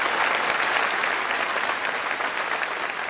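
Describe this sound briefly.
Crowd applauding: dense clapping that slowly dies down.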